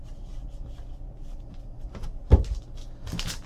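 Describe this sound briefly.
A stack of trading cards being handled.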